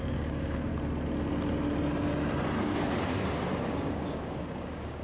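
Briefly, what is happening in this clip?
Steady low hum of a slowly driven vehicle's engine and road noise. Two swells of rushing noise rise and fall.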